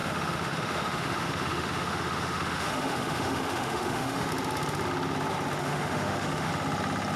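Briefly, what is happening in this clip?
Small single-cylinder diesel engine running steadily, driving a grass-and-straw chopper.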